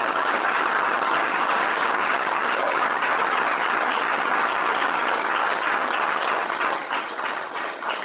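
Audience applauding: many hands clapping together in a dense, steady patter that eases slightly near the end.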